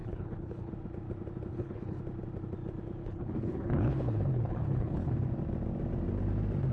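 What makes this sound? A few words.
dirt bike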